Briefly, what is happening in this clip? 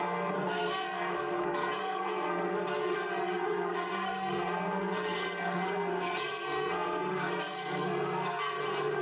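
Full peal of four swinging church bells, tuned D, D-sharp, F and G, ringing together. Their strikes overlap in a continuous, even ringing.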